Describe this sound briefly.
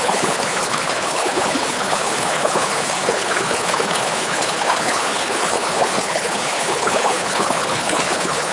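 A steady, even rushing hiss with faint scattered ticks, unchanging throughout.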